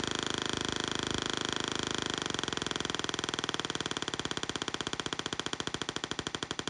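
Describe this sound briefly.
Tesla coil discharging: a loud, rapid buzzing crackle of electric sparks, the pulses coming too fast to count.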